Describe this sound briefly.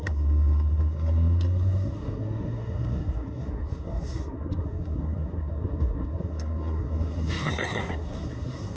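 Cabin noise of a 2011 Volkswagen Golf wagon with a five-cylinder engine under way.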